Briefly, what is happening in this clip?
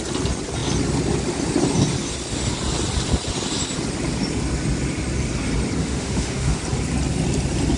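Heavy earthmoving machinery running steadily, a continuous low engine sound from the diesel engines of the dump trucks or bulldozer.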